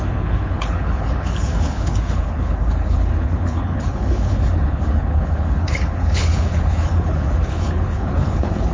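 A steady low rumble, with a few short splashes and scrapes as a landing net is worked through the water at the bank's edge to land a small roach.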